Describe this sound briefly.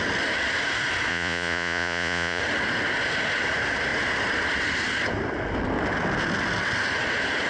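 Loud, steady wind rush of skydiving freefall blowing over a helmet camera's microphone.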